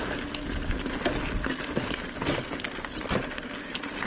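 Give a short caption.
Mountain bike riding along a dirt singletrack trail: steady tyre and trail noise with frequent clicks and rattles from the bike over the bumps.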